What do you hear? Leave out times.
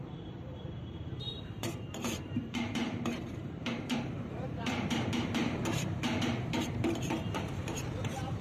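Metal cleaver and spatula chopping shawarma chicken on a steel flat-top griddle.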